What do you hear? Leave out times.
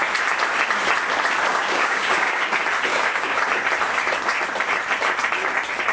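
The last chord of a nylon-string classical guitar rings out and fades.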